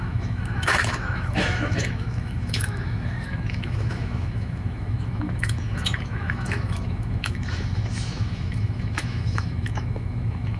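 A person chewing chewy candy close to the microphone: scattered small wet clicks and smacks, with one louder click about half a second in, over a steady low hum.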